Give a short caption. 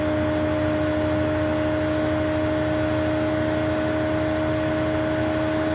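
Steady electrical hum with a constant mid-pitched tone and a fainter overtone, unchanging throughout, over faint hiss.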